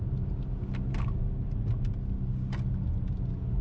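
A BMW's engine and tyres running steadily as the car drives, heard from inside the cabin as a low, even hum. A few short clicks are scattered through it.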